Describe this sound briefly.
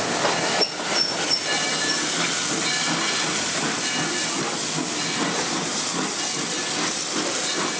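Steady hiss of steam from Lehigh Valley Coal #126, a coal-burning 0-6-0 steam locomotive, standing with its passenger train.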